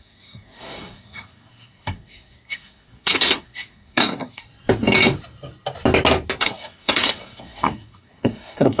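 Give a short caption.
Dry-fitted tulipwood (yellow poplar) spindles and their flat Domino loose tenons being pulled out of the rail's mortises and set down on a board.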